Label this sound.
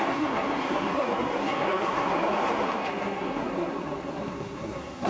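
boring mill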